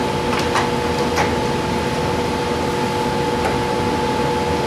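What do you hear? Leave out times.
Steady hum from an unseen machine, with scattered light clicks and knocks of plywood parts and metal bolts being handled and fitted together by hand.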